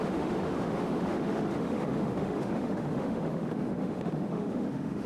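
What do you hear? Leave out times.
1952 Jaguar XK120's 3.4-litre straight-six running hard at racing speed, mixed with heavy wind rush on the microphone.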